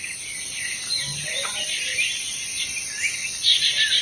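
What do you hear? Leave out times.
Several wild birds chirping and whistling in short calls over a steady high hiss.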